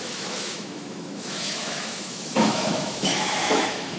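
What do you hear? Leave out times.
CNC milling machine's pneumatic tool release while the touch probe is taken out of the spindle: three bursts of compressed-air hissing.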